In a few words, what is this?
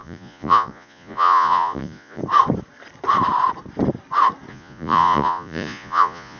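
breathing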